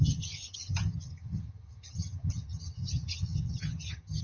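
Cardboard egg carton pieces being handled and cut, giving irregular rustling and soft knocks with a few sharp clicks.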